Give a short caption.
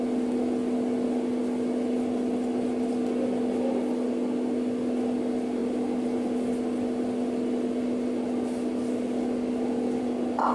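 A steady low hum runs underneath while salad is tossed by hand in a serving bowl.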